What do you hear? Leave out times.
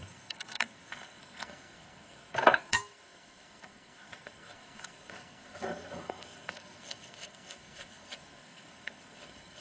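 Handling noise of small tools and shotgun parts on a workbench: scattered light clicks and taps.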